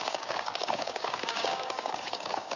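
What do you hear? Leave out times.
Horses galloping.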